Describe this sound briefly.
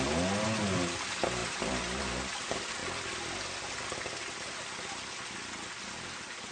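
Trials motorcycle engine revving in short rising and falling throttle blips as it climbs a rocky slope.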